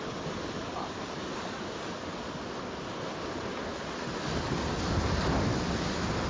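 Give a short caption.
Sea waves breaking and washing over concrete tetrapod blocks of a breakwater, with wind buffeting the microphone.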